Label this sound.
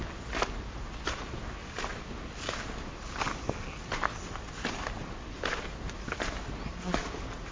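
footsteps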